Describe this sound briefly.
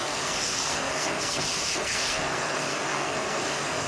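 Electric pressure washer running steadily, its pump motor humming under the loud hiss of the water jet spraying onto the aluminium fins of an air conditioner's evaporator coil.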